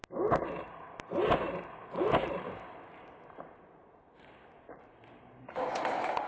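Airsoft gunfire in a large hall: three sharp single shots about a second apart, each with a short ring, then a denser clatter of shots for the last second and a half.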